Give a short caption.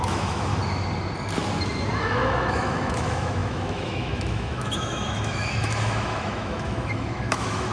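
Badminton rackets striking the shuttlecock during a rally in a large hall, irregular sharp hits over a steady low hum.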